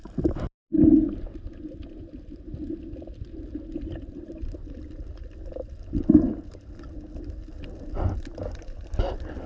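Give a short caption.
Muffled underwater sound picked up by a camera in its housing: a steady low water rumble with irregular knocks, swells and bubbling as it moves through the water.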